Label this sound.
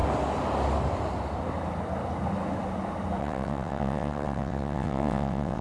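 boat engine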